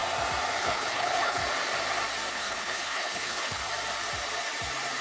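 Hand-held hair dryer blowing steadily, aimed at the underside of a wireless gaming mouse to warm and soften the glue of its glides.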